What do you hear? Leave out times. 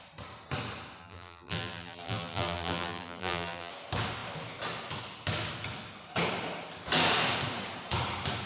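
Several basketballs bouncing on a hard floor in quick, irregular thuds, overlapping as more than one player dribbles and shoots, each bounce echoing in a large bare-walled room.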